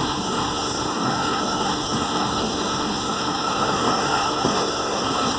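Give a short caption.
Gas welding torch flame hissing steadily while a metal lota (water pot) is being welded.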